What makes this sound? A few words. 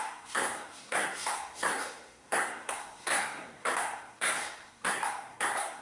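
ping pong ball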